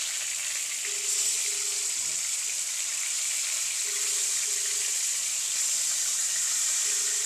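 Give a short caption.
Tilapia pieces frying in cooking oil in a nonstick pan.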